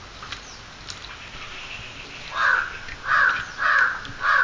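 A crow cawing four times in quick succession, starting a little past halfway; the caws are harsh and evenly spaced.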